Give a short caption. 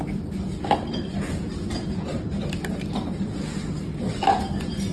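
Baking soda being shaken out of a cardboard box into a plastic cup: faint patter and rustle over a low hum, with two sharp taps.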